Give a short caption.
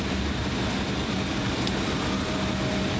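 Cabin noise of an Embraer E170 airliner taxiing, its GE CF34 turbofan engines at low power: a steady low drone with a fainter, higher steady tone held over it.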